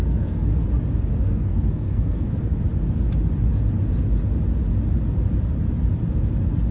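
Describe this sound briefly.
Steady low rumble of airflow and engines inside the cabin of an Airbus airliner descending on approach, with a few faint clicks.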